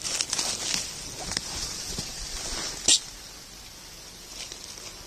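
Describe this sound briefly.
Dry fallen leaves rustling and crackling with many small clicks as a hand works among them on the forest floor to pick a mushroom.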